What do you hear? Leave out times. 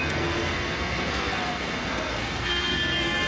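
A tram running with a steady low rumble.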